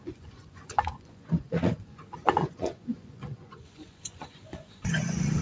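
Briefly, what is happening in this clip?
Scattered light clicks and taps from hand work fitting a plastic signal lamp into the sheet-metal rear body of a jeep.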